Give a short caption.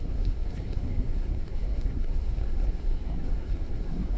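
Aquarium air bubbler: a steady stream of air bubbles rising and breaking at the water surface, a continuous trickling with many small pops over a low rumble.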